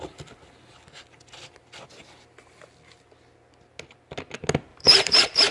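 A quick run of scraping rubs, about four in a row, roughly two-thirds of the way in, after faint handling clicks, with a dull thump near the end.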